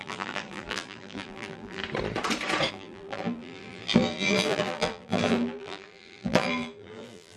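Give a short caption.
Kitchen clatter as things are handled around an open freezer: irregular knocks, clinks and rustles.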